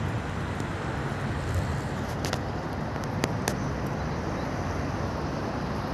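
Outdoor city ambience: a steady low rumble of road traffic, with a few faint clicks about two and a half and three and a half seconds in.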